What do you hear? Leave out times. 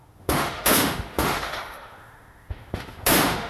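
Semi-automatic rifle shots fired one after another at an irregular pace, often in quick pairs, each with a short echoing tail, with two brief lulls between strings of fire.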